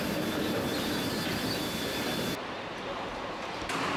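Factory machinery noise: a steady mechanical rumble and clatter that changes abruptly about two and a half seconds in, with a sudden loud hit a second later.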